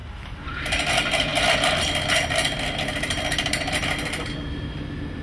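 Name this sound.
moped engine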